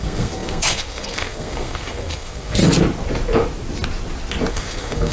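Scattered paper rustles and light clicks from hands opening and sorting envelopes, with the clearest rustles about one second and two and a half seconds in. A steady low electrical hum lies under it.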